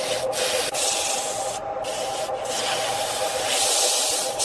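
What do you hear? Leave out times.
Sandpaper in a gloved hand pressed against a jackfruit-wood vase spinning on a wood lathe: a steady rushing hiss over the lathe's steady hum, broken by several brief gaps.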